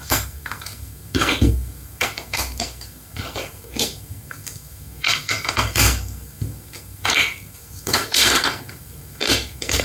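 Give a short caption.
Plastic LEGO Duplo bricks clicking and clattering as they are handled and pressed onto a Duplo baseplate: irregular sharp clicks, with several short rattling stretches.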